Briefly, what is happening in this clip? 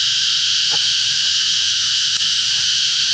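Steady chorus of insects: a high, even buzzing drone, unbroken and unchanging in level throughout.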